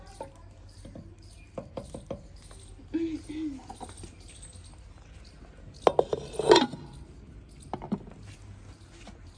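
Wooden ladle knocking and scraping in a terracotta cooking pot, then the clay lid set down on the pot with a sharp clattering clink about six seconds in, the loudest sound, and one more knock near the end.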